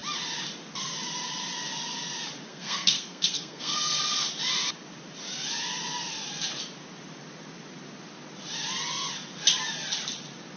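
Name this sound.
drone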